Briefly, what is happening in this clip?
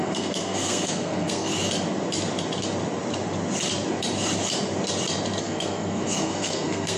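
Knife cutting through a ripe mango: many short scraping and tapping strokes in irregular runs as the blade slices the flesh off, over a steady background hum.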